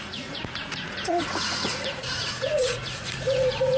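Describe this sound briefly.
Small birds chirping busily, with scattered sharp clicks as a tomato is sliced against a boti blade.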